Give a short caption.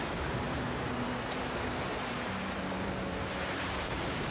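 The outro of a post-rock track.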